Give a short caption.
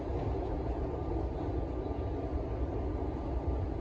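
Budd R32 subway car running at speed, heard from inside the car: a steady, loud rumble of wheels on rail and running gear, with a faint steady high tone over it.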